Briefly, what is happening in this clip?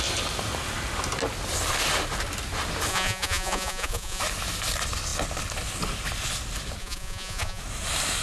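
Rustling and light knocks of camping gear being handled and pushed into the back of a pickup's camper shell, with a few sharp clicks.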